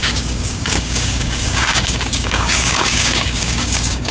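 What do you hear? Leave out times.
Pages of a thick handmade paper journal being turned by hand, with several soft paper rustles.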